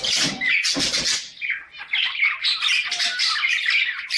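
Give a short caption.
Budgerigars chattering and warbling without a break, the dense courtship chatter of a breeding pair.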